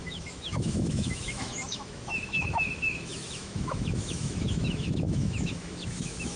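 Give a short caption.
Young chicks peeping, many short high calls that slide down in pitch.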